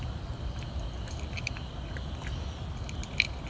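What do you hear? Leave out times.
Orange tabby cat eating from a dish: soft, irregular lip-smacking and chewing clicks over a low steady rumble.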